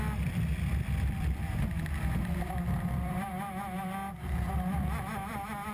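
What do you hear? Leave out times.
PVP 250 cc two-stroke twin-cylinder superkart engine at racing speed. Its pitch climbs again and again as it pulls through the gears, dropping sharply at each shift, with a steady low rumble underneath.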